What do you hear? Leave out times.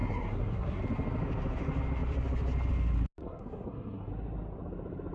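Helicopter rotor beating in a fast, even chop overhead.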